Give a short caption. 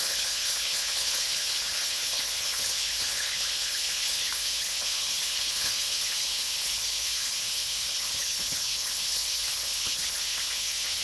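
Two whole pigeons frying in hot oil in an aluminium pot: a steady sizzle, with a few light clicks and scrapes of a metal spatula turning them.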